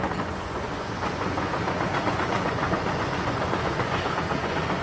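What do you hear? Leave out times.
Takeuchi TB2150R compact excavator travelling on steel tracks, its diesel engine running under a rapid clicking and clanking of the track links.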